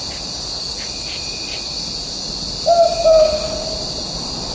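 An owl hooting once about three seconds in: a short first note, then a longer second note that drops slightly in pitch.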